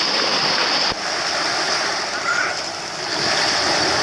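Shallow sea water washing and lapping at the shoreline, a steady hiss. A sharp click about a second in, after which it is a little quieter.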